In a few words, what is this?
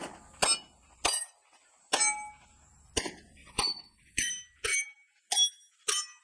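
pistol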